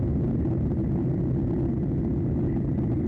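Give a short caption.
Loud, steady drone of a Boeing 737's jet engines and rushing airflow, heard inside the cabin from a window seat over the wing, during the climb after takeoff. The sound is a deep, even rumble that does not change.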